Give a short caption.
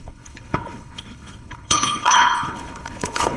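Steel wrenches clinking and clanking against gas pipe fittings and each other while the pipe is worked off the furnace gas valve and the tools are set down, in irregular clusters of sharp metallic knocks.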